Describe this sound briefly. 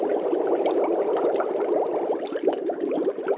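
Fish tank air bubbles rising and breaking at the water surface: a steady, continuous bubbling made of a dense stream of small pops.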